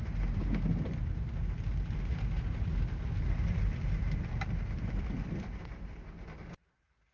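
Inside a car driving in heavy rain: a steady low engine and road rumble with rain drumming on the roof and windshield, and a few faint ticks. It fades slightly and then cuts off abruptly near the end.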